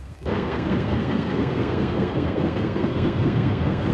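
Loud, steady rumble and rattle of a moving vehicle, heard from on board, starting suddenly about half a second in.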